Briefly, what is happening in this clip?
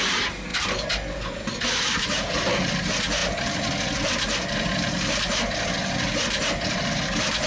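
Juki pick-and-place machine running at full speed: its placement head moving and clicking rapidly over a steady rushing noise.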